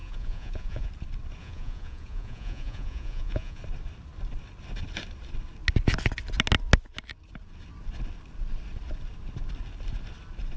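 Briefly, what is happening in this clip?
Wind and handling noise on a camera microphone carried on a walk: a steady low noise that rises and falls quickly.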